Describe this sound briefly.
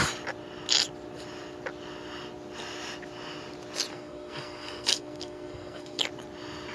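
A Lego-brick toy gun handled in the hands.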